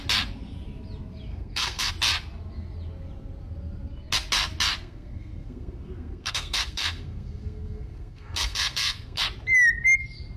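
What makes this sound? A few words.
shama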